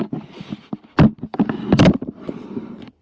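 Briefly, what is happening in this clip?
Handling noise from a handheld phone being moved about.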